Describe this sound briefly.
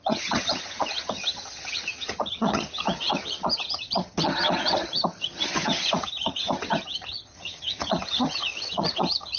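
Newly hatched Cheonggye chicks peeping constantly in a crowded brood, with the mother hen clucking among them.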